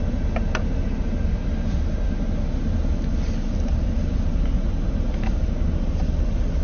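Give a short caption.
Steady low rumble of a semi truck's diesel engine idling, heard from inside the cab.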